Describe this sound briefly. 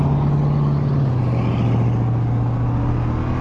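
Yamaha Ténéré 700's CP2 parallel-twin engine running steadily while riding at low road speed.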